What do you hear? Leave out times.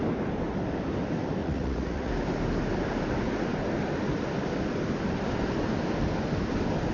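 Ocean surf washing steadily, with wind rumbling on the microphone.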